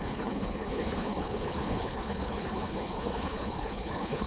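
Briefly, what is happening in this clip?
Freight train cars, tank cars and covered hoppers, rolling past: a steady rumble and clatter of steel wheels on the rails.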